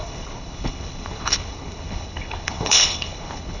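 Metal carabiner clinking against the climbing hardware as it is unclipped to bypass it: a few light clicks, then one sharp, ringing clink about three seconds in.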